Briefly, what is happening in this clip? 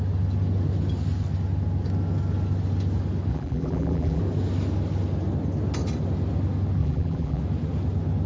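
An engine running steadily at a constant speed, a low, unchanging drone.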